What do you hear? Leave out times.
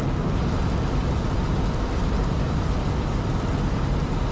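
Steady engine drone and road noise heard inside a truck's cab at highway speed, even throughout with no sudden sounds.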